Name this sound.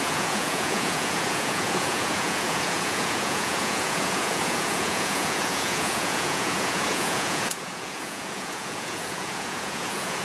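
stream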